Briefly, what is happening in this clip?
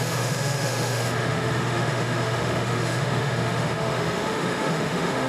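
Power-driven valve guide hone running steadily, sizing a cylinder head's valve guides to fit their valves.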